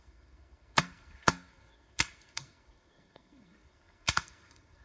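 Paintball marker shots: about seven sharp pops at irregular intervals, some in quick pairs, each dying away quickly.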